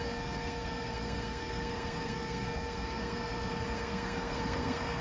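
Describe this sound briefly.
AirDog II-4G DF-165 fuel lift pump's brushed DC electric motor running with a steady, even-pitched hum. Underneath it is a low rumble of road noise.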